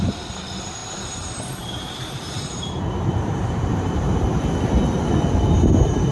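A GVB Siemens Combino tram rolling past close by on street rails. Thin high steady tones come first, then a low rumble of wheels on rail that swells to its loudest about six seconds in as the tram goes by.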